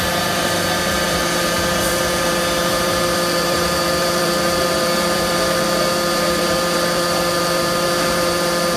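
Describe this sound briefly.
Mollart deep-hole drilling machine running under load: a steady mechanical hum from its pump motor and drilling spindles, made of several steady tones.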